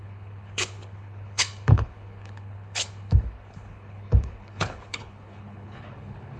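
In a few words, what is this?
plastic sheet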